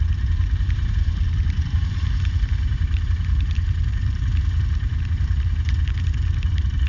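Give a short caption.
ATV engine running steadily as the quad ploughs through a muddy, water-filled bog trail, a continuous heavy low rumble.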